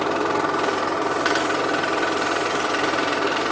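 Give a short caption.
Film projector running steadily: an even motor hum with the mechanism's steady whir and clatter.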